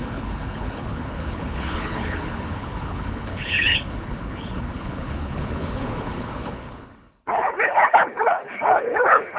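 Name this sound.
dog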